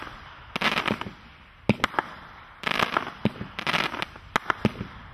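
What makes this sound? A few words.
fireworks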